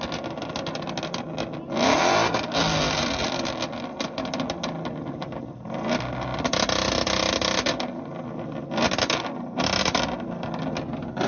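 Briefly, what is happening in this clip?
Car engines running and revving, swelling louder several times.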